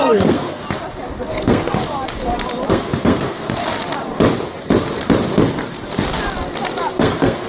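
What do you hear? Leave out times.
Fireworks display.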